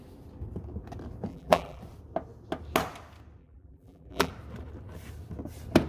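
Plastic door sill trim panel of a Lexus CT 200h being pressed into place by hand, with five or so sharp clicks and knocks as it seats.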